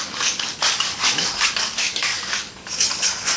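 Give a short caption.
Salt grinder being twisted over a dish of vegetables.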